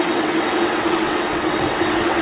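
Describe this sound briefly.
Airbus A330-302's General Electric CF6-80E1 turbofans at taxi idle.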